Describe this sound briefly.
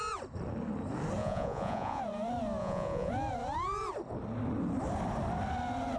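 FPV quadcopter's four TMotor Veloce 2306.5 1950kv brushless motors spinning Gemfan props, heard from the onboard camera.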